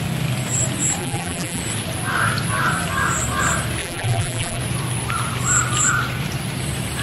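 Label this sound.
bird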